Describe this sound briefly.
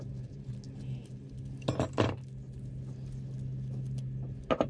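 Metal clicks and clinks of a socket tool and the steel spindle and body of a bicycle pedal being handled.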